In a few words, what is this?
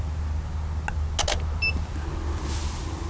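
camera shutter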